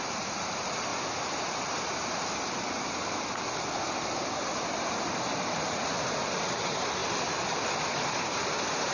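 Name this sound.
stream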